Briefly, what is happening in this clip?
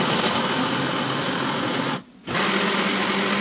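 Countertop jug blender running, chopping whole lime, ginger, garlic and pepper in water into a liquid.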